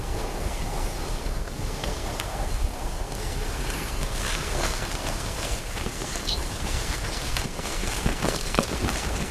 Soundscapes > Nature
20250312 Parcdecollserola Lake Birds Dogs Quiet Chill GreatTit
Chill, Lake, Birds, Dogs, ParcCollserola, Quiet, GreatTit